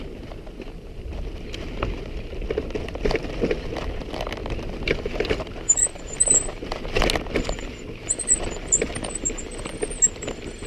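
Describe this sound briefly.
A mountain bike's frame and drivetrain rattle and knock irregularly as it rolls over a rocky trail, with the crunch of stones underneath.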